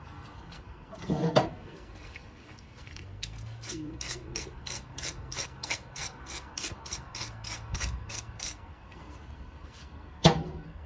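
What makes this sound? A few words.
clicks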